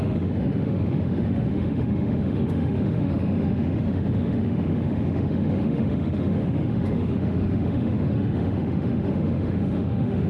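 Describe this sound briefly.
Steady cabin noise inside an Embraer 190 in flight: the GE CF34-10E turbofans and the airflow past the fuselage make a deep, even drone with a faint steady tone above it.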